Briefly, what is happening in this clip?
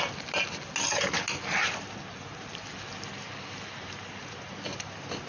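Slotted metal spoon scraping and clinking against a metal cooking pot while rice is stirred into a thick masala.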